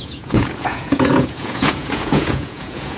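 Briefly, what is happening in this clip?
Plastic packaging rustling and crinkling as a parcel is torn open by hand, with a handful of sharp crackles.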